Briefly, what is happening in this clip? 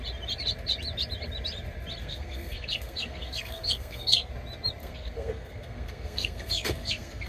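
Newly hatched chicks peeping: many short, high cheeps overlapping without a break. A few knocks sound through them.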